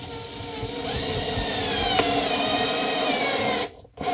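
Cordless drill driving a screw through a plastic mounting foot into the board: the motor runs for about four seconds, its pitch sliding down and its level rising as the screw bites and tightens. It stops, then gives one short extra burst near the end to snug the screw down.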